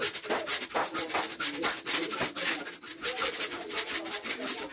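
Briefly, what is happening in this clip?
Footsteps crunching on snow: a quick, steady run of crunches.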